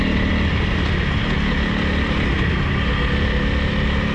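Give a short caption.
Honda CRF300 Rally's single-cylinder four-stroke engine running steadily as the motorcycle is ridden, with no big changes in engine speed.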